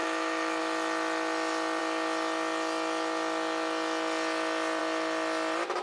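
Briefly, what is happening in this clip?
BMW E36 coupe doing a burnout: the engine revs up and down several times over the hiss of the spinning rear tyres.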